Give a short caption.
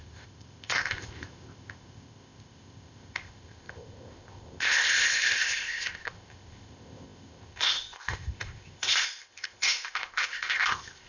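Small die-cast toy cars being handled and set down, making irregular sharp clicks and clatters.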